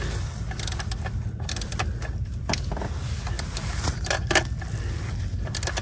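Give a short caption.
Hand ratchet clicking in quick, irregular runs of short strokes as a bolt is tightened, with a steady low hum underneath.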